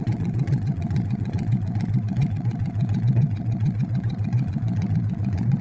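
A motor running steadily: a low, even hum with a fast, regular pulse.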